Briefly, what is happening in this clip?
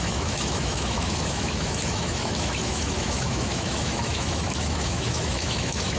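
Steady rain falling onto puddles of standing water on saturated clay ground, with individual drops ticking throughout.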